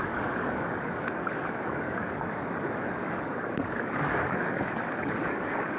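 Rushing whitewater of a river rapid, heard steadily from inside a canoe running it. A single sharp knock comes about three and a half seconds in.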